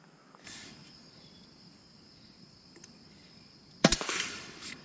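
Umarex Origin .25-calibre PCP air rifle firing one shot about four seconds in: a single sharp crack, followed by a few fainter knocks.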